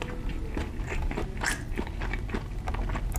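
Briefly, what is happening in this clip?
A person chewing a mouthful of spicy hand-breaded crispy fried chicken sandwich: faint wet mouth sounds with scattered sharp crunches of the fried breading.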